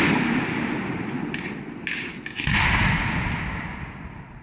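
Aerial firework ball shells bursting: the long rolling echo of one shell's bang dies away, then a second sharp bang comes about two and a half seconds in and echoes through the valley as it fades.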